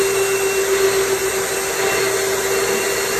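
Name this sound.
blower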